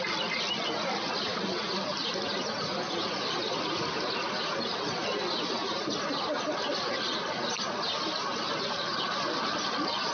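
Many small birds chirping in a dense, steady wetland chorus, short high calls overlapping throughout.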